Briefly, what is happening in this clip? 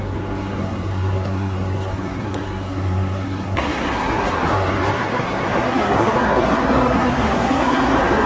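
Riding in a vehicle: a steady low engine hum.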